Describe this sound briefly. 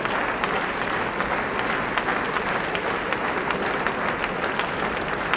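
Theatre audience applauding during curtain-call bows.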